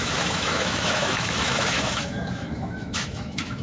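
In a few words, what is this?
pouring water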